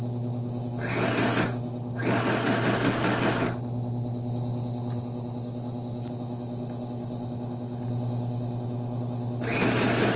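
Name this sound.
sewing machine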